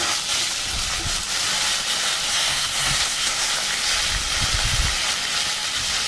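Chana dal, mustard seeds, cumin and curry leaves sizzling steadily in hot oil in a kadai as a tempering is fried.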